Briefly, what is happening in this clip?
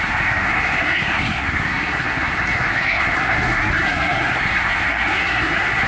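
Motorcycle engine running steadily while wading through deep floodwater, with the water nearly up to the spark plug and the exhaust under water.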